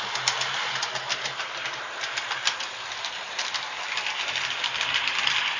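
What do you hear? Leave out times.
H0-scale model train running on the layout's track: a steady whirring rush with scattered clicks as the wheels cross rail joints, over a low steady hum.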